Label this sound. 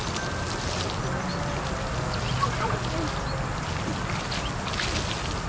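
outdoor ambience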